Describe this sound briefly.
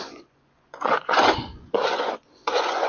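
Concrete mix being worked with a hoe in a plastic mixing tub.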